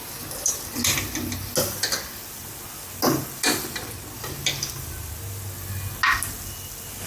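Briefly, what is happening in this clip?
Wire-mesh spider strainer clinking and scraping against an aluminium kadai as fried banana bajjis are scooped out of the oil: a dozen or so scattered light clicks, one louder clink late on.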